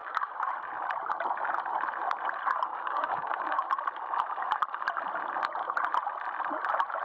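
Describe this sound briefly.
Underwater ambience over a coral reef, picked up by a camera in a waterproof housing. A steady water hiss is dotted with many fine clicks, and there are some low gurgles in the later part.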